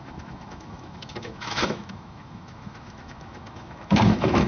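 Mostly quiet, then about four seconds in a loud clatter and knocking of junk being handled at the back of a pickup truck being unloaded.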